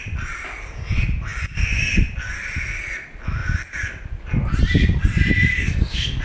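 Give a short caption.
A piglet squealing over and over while it is held and handled, its high, wavering cries following one another throughout.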